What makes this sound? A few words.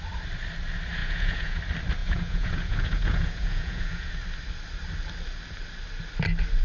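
camera handling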